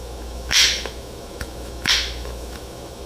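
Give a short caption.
Sharp, brief clicks from hands working a braided rawhide knot.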